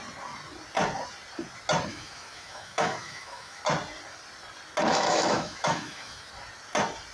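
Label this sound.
grandfather clock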